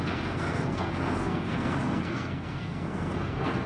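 Small cargo ship under way: a steady low engine drone beneath a constant rush of wind and water along the hull.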